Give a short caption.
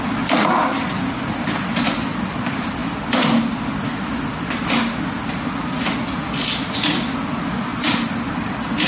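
Forearms and hands striking the wooden arms and trunk of a Wing Chun wooden dummy: sharp knocks at irregular spacing, about ten in all, a few much louder than the rest, over a steady background hum and hiss.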